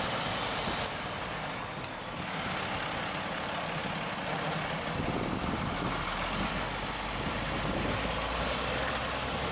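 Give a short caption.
The International DT466 7.6-litre diesel engine of a 2001 International 4700 box truck running steadily as the truck drives and turns slowly.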